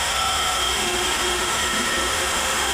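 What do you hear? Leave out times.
E-flite SR120 micro RC helicopter in a Bell 412 scale fuselage flying: steady high-pitched whine of its electric motors with the whir of the main and tail rotors.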